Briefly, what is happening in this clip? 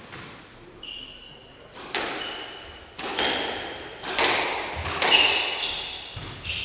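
Squash rally.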